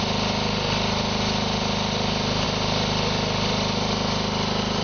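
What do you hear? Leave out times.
Small tractor engine running steadily as it powers the hydraulic mini backhoe digging, its note shifting a little now and then.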